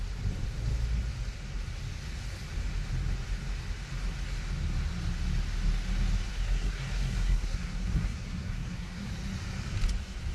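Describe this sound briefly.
Car driving on a snowy city street.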